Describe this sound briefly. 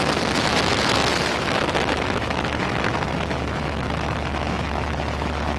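Steady low drone of a light aircraft's engine with rushing wind noise, heard from inside the cabin.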